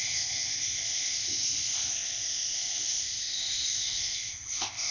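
Small DC gearmotor driving a 3D-printed rover wheel, running steadily with a hissing whine as the cleated wheel climbs onto stacked silicone blocks. It dies away near the end, followed by a couple of light ticks.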